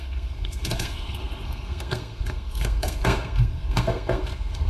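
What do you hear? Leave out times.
Scattered light clicks and taps of hard plastic and small parts being handled, as a small power-button and LED board is worked free of the dock's plastic front panel.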